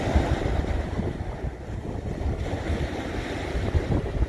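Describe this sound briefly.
Small waves breaking and washing up a shingle beach, the surf swelling and easing in slow surges.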